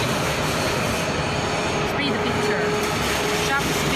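Steady machinery background noise, with brief snatches of voices about two seconds in and near the end.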